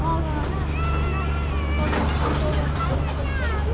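Tractor engine running steadily as it pulls a hay-ride wagon, with riders' voices over it and a brief knock about two seconds in.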